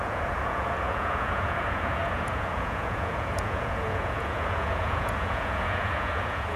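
Twin-engine widebody airliner's jet engines running with a steady rumbling roar as the jet moves along the runway.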